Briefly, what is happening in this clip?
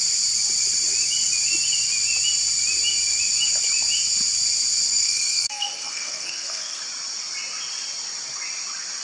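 Tropical forest ambience: a steady high-pitched insect drone, with short runs of bird chirps now and then.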